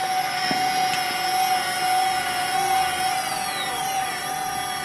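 Motors of an iOptron SkyHunter goto equatorial mount whining faintly and steadily as it slews to a target, with one high tone sliding down in pitch about three seconds in as a motor slows.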